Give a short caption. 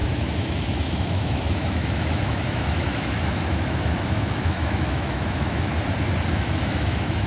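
Mountain stream rushing over rocks: a steady noise of running water.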